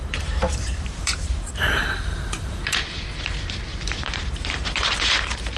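Scattered light clicks and rustles of a black document folder being handled and passed from hand to hand, over a low steady hum; the rustling is busiest about five seconds in.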